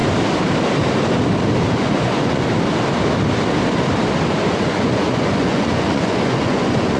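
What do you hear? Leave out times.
Steady rush of ocean surf breaking on a beach, mixed with wind on the microphone.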